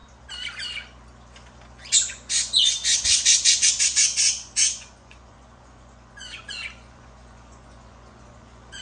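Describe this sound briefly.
Pet budgerigars calling.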